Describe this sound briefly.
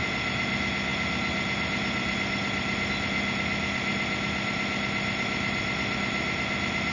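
Machinery running at a steady idle: an even engine-like hum with several steady tones, unchanging throughout.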